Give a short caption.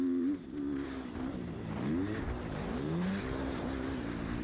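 Motocross bike engine being ridden hard.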